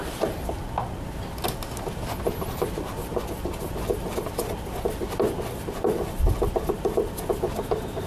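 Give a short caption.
Phillips screwdriver working the screws that hold a car tail-light unit: irregular sharp clicks and scraping of the tip against the screw heads and plastic, some clicks coming in quick clusters.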